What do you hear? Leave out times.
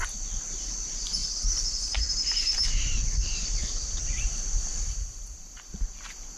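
Steady, high-pitched chorus of insects, crickets or cicadas, in the forest.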